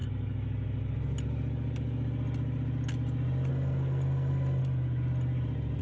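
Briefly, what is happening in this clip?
1984 7.4-litre 454 big-block V8 in a Chevy pickup, running with the exhaust open after the manifolds, with no catalytic converter or mufflers, heard from inside the cab.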